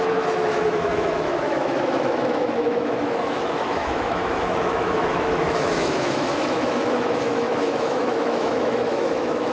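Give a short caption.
A pack of NASCAR Cup stock cars running at full speed, their V8 engines a steady many-toned drone over a loud crowd roar.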